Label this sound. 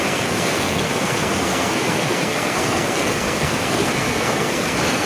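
river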